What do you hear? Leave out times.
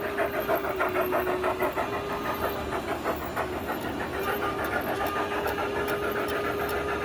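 1:20.3-scale model freight train running over hand-laid aluminum track, its wheels clicking steadily on the rails.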